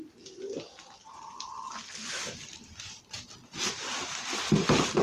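Plastic air-pillow packing material crinkling and rustling as it is handled and pulled from a cardboard box, with a few louder thumps of the box about four and a half seconds in.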